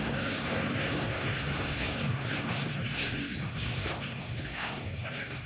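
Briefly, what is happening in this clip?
Heavy rain falling steadily, a dense rushing water noise with scattered sharp drip taps.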